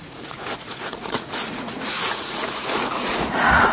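Soft rustle of a paper book page being handled and turned, building over the last two seconds, after a single light click near the start.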